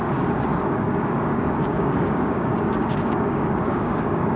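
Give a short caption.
Steady cabin noise of an Airbus A330-300 in cruise: the constant roar of airflow and its Rolls-Royce Trent 700 engines, shifting in level a few times.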